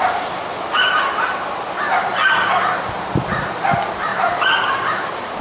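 Animal calls: short pitched cries repeated irregularly, about one or two a second.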